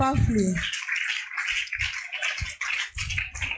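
A congregation cheering and shouting loudly in acclamation. The dense wash of many voices swells up about half a second in, just after a man's amplified voice, and holds.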